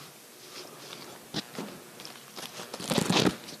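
Woody leucadendron stems crunching and crackling as they are handled. There is a single faint click about one and a half seconds in, then a dense burst of crunching a little after three seconds, the loudest sound.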